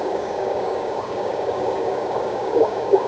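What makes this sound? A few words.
radio transceiver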